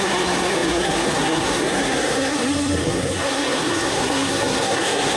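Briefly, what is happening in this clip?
Hoover Convertible model 1010 upright vacuum cleaner running steadily while pushed over a carpeted rug, its motor freshly serviced.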